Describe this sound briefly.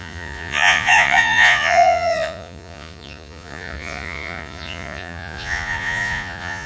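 Gamefowl roosters crowing one after another.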